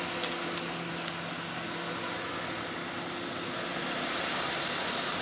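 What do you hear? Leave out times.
Honda CR-V's engine running at low speed as the car manoeuvres and reverses into a driveway.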